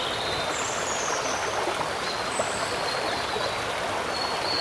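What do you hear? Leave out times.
Steady rush of flowing shallow water, with short high chirps of small birds scattered throughout.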